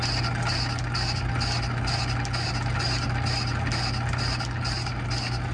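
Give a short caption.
Flat-belt-driven metal lathe running on line-shaft power, taking a very light cut inside a piston ring held in its chuck.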